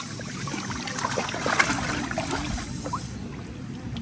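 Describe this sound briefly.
Water splashing and trickling.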